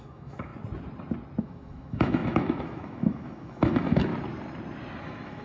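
Fireworks going off: a few small pops, then four loud sharp bangs in two close pairs about two and four seconds in, each trailing into an echo.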